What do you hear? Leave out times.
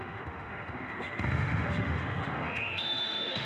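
Volleyball being hit and bouncing on a hardwood gym floor, with players and spectators talking and shouting, all echoing in a large sports hall.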